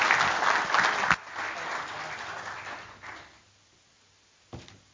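Audience applauding, dying down sharply about one and a half seconds in and fading out over the next two seconds. A single soft knock near the end.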